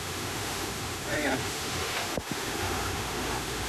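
Steady rushing noise as camping gear is carried, with a brief voice sound about one and a half seconds in and a single sharp knock just after two seconds.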